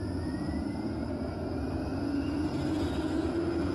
Sound effects > Vehicles
Tram sound in Tampere Hervanta Finland